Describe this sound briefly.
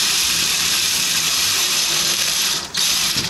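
Cordless drill-driver running as it drives a screw into a door lock's rose.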